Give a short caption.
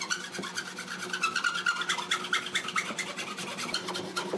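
Hand frame saw cutting through a pine plank: a long run of quick rasping back-and-forth strokes, broken by two short pauses.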